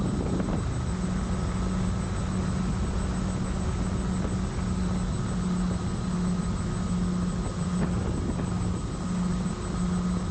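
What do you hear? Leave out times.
Twin electric motors and propellers of a My Twin Dream FPV plane running steadily in flight: a strong hum that pulses regularly, with a thin high whine above it.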